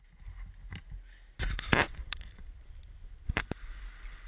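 Mountain bike clattering over rocks and roots, heard from a helmet camera with a steady low wind rumble on the microphone. Several sharp knocks come about one and a half seconds in and again past the middle.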